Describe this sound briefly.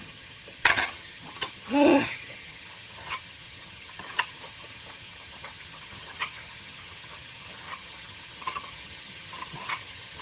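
Diced bacon sizzling steadily in a frying pan.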